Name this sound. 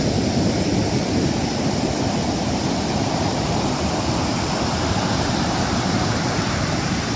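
ocean surf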